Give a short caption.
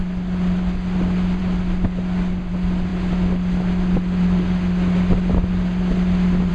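Tow boat's engine running steadily at towing speed, a constant hum that holds one pitch, with wind buffeting the microphone and the rush of the wake and spray.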